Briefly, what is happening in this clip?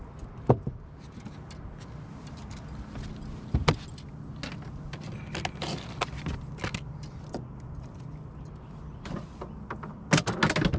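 Scattered knocks, clicks and rattles of a caught white bass and fishing gear being handled on a boat.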